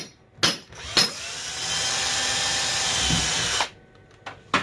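Power drill working on a kitchen cabinet door: two short blips, then a steady run of about two and a half seconds, then two more short blips near the end.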